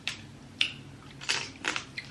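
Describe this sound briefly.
Seafood shells being cracked and broken apart while eating.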